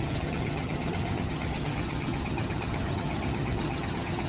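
Dongfeng single-cylinder diesel engine powering a river ferry boat, running steadily at low speed with a rapid, even knocking beat.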